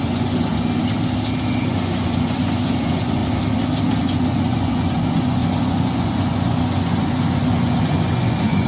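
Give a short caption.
Combine harvester running steadily while cutting wheat.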